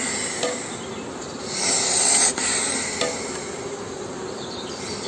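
Honeybees buzzing on the frames of an open mating nuc: a steady hum. About two seconds in there is a brief louder rustle that ends in a short click.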